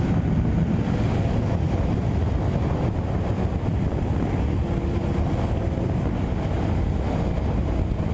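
Steady wind rush on the microphone of a Yamaha MT-07 at motorway speed, around 140 to 165 km/h. The bike's 689 cc parallel-twin engine runs faintly beneath it in sixth gear.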